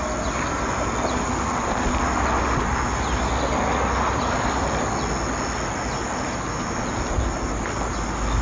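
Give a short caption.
Steady high-pitched insect chorus.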